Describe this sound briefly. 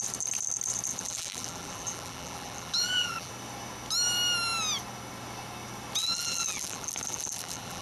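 Bengal kittens mewing: four high, thin cries that rise and fall.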